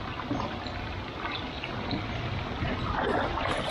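Flowing freshwater stream trickling steadily, with a brief louder burst of noise about three seconds in.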